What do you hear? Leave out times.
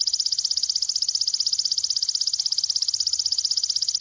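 Belalang kecek (a katydid) stridulating.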